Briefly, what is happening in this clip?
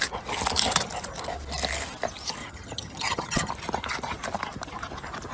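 A dog biting and snuffling at a white radish in the soil.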